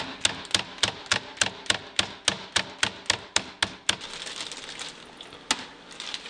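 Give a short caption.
Meat mallet pounding aoudad backstrap steaks through a plastic bag on a cutting board, to flatten and tenderize them.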